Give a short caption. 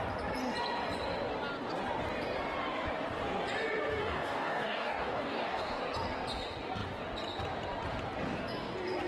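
A basketball bouncing on a hardwood gym floor amid the chatter of a crowd, in the echo of a large gymnasium.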